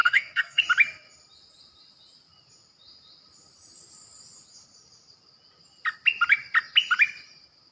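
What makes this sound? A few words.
bulbul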